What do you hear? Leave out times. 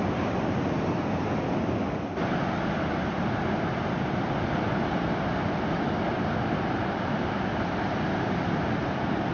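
Ocean surf washing on a beach, with wind noise on the microphone.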